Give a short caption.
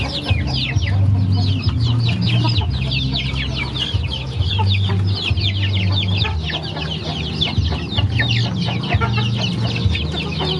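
A flock of young chickens peeping and cheeping continuously, many short high calls overlapping, while they feed. A low hum runs underneath.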